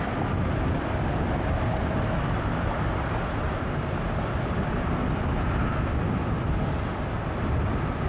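A Boeing 757 jet airliner rolling out on the runway just after landing, its engines giving a steady roar.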